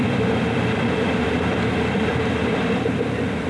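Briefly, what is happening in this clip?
Motorboat engine running steadily under way.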